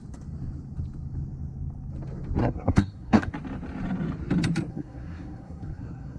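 A few sharp knocks and clatters of fishing gear against a small boat, about two and a half to three and a half seconds in and again near the five-second mark, as a metal-framed landing net is brought out over the bow. Under them is a low steady rumble.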